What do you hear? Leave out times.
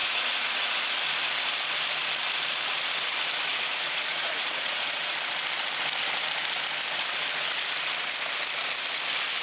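Motor-driven multi-cam rocker-arm machine running fast on its speed control, a steady whirring clatter of many cams and linkages turning at once.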